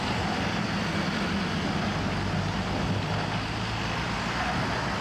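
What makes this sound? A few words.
diesel engine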